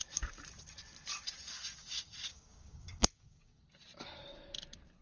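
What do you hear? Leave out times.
Ratchet clicking in quick runs as the 8 mm bolts holding the hydraulic timing-chain tensioner are undone.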